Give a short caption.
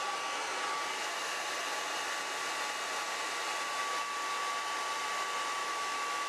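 Handheld hair dryer running steadily: a constant rush of blown air with a steady high whine from its motor.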